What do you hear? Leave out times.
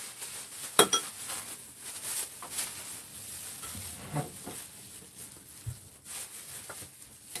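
Scattered light clicks, knocks and rustles of gloved hands handling gimbap fillings on a bamboo rolling mat over a wooden cutting board.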